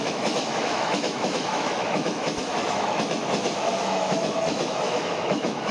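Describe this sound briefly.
JR East E231 series commuter train running into a station at speed: a loud rush of wheel noise with rapid clatter over the rail joints.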